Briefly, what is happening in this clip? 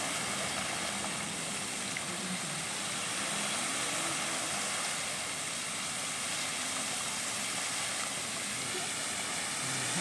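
A lake fountain's many arching water jets spraying and falling back onto the water, with a steady hiss of spray.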